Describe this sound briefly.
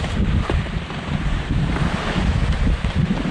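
Wind buffeting the camera microphone: a gusty low rumble with a hiss above it.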